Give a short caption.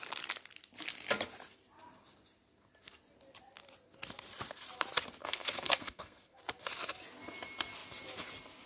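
Thin clear plastic bag crinkling and tearing as a small diecast toy car is taken out of it, with a paper leaflet and cardboard box rustling as they are handled. The rustling comes in irregular bursts with a couple of short pauses.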